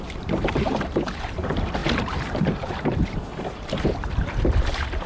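Choppy sea water slapping and splashing irregularly against a kayak's hull, with wind rumbling on the microphone.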